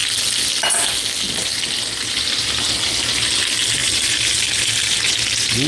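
Hot oil sizzling steadily in cast iron skillets as onion rings and hamburger steaks fry, with a brief sharper sound about half a second in.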